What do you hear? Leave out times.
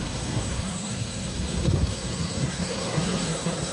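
Steady whir of a quadcopter drone's motors.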